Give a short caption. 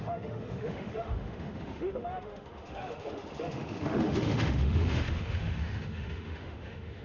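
Four-man bobsled sliding down the ice track.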